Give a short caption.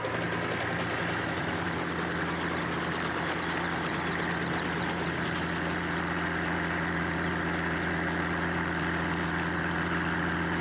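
Light turbine helicopter's engine and rotor running steadily.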